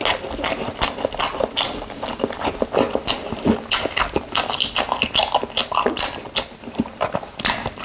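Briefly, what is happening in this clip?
Close-miked chewing and biting of a toasted Korean street-toast sandwich: a steady run of small crunching and wet mouth clicks.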